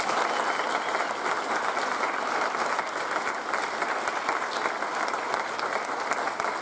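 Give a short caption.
Audience applauding: many hands clapping at once in a dense, even patter that starts suddenly.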